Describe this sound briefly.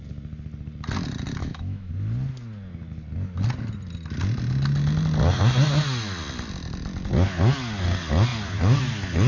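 Petrol chainsaw idling, blipped several times.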